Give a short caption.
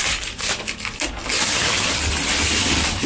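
Clear plastic wrap being pulled and torn off an electric unicycle's shell.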